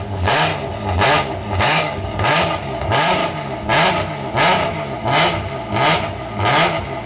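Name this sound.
car engine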